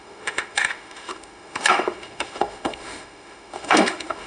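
Scattered sharp clicks and knocks of metal pliers and hard plastic parts being handled while a rubber fuel line is pushed onto the carburetor's brass fuel fitting, the loudest about two seconds in and again near the end.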